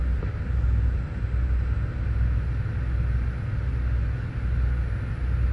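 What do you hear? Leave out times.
Towboat diesel engines running steadily: a low rumble with a constant hum.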